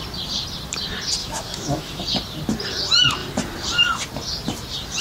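Cat meowing: three short, high mews about a second apart, starting about three seconds in, each rising then falling in pitch.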